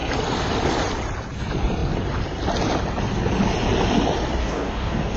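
Small waves washing up onto a sandy shoreline in shallow water, a steady rushing with gentle swells, mixed with wind on the microphone.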